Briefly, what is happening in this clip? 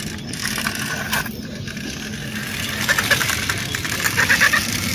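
Plastic toy auto-rickshaw being pushed by hand across concrete: its small wheels roll and scrape with a steady rumble.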